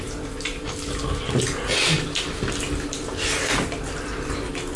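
Close-miked wet chewing and mouth sounds of people eating rice and salad with their hands, with short louder wet bursts about two seconds in and again past the middle.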